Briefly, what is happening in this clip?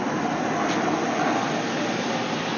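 A slow procession of police cruisers and SUVs passing close by one after another, a steady mix of engine and tyre noise.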